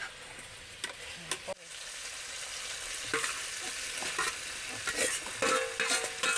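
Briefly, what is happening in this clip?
Food sizzling as it fries in a pan, stirred with a utensil that clicks and scrapes against the pan many times.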